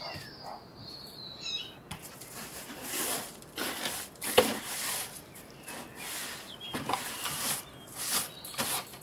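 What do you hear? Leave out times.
Cleaning sounds: a long run of irregular brushing and rustling strokes.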